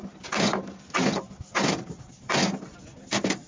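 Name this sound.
hand tool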